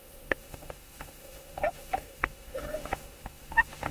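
Underwater reef sound: irregular sharp clicks and pops, several a second, over faint low water noise, picked up by a camera submerged over coral.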